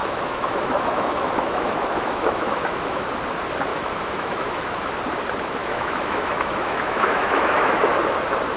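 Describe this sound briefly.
Seawater washing and trickling over and between shore rocks in shallow pools.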